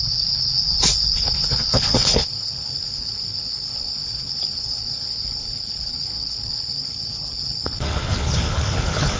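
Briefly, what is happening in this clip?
Outdoor sounds changing in abrupt cuts.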